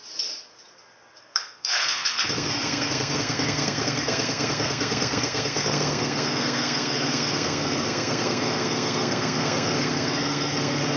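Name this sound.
motorcycle engine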